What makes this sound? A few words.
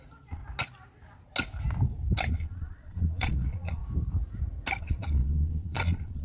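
hammering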